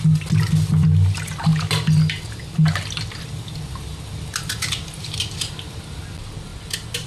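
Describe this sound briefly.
Peeled vegetables dropped into a steel bowl of water with a splash.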